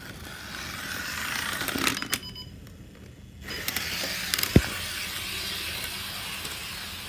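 Model train locomotive running along the track, a faint steady whirr of its small motor and wheels that drops away for about a second partway through, with a few clicks and one low thump about four and a half seconds in.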